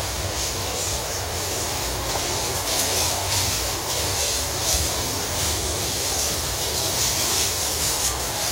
Counrtyside - sunny 2019-12-07 14-56-21
Dog passing by, country side field recording, sunny day
field, dog, sunny, recording, ambient